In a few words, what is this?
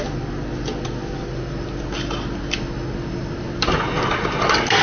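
ice dispenser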